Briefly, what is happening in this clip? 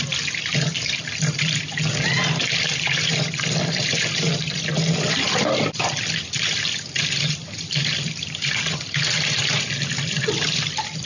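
Kitchen tap running into a plastic basin of water while hands scrub and rinse raw pork.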